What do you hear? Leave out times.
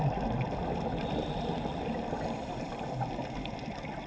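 Muffled underwater rushing and bubbling heard through a dive camera's housing.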